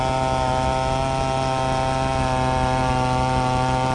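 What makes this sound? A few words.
chainsaw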